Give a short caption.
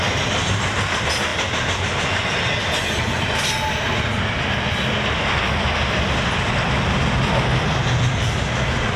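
Double-stack container well cars of a long freight train rolling past at speed: a steady, loud rush of steel wheels on rail.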